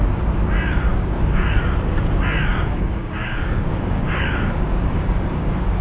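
A bird's harsh call repeated five times in an even series, about one call a second.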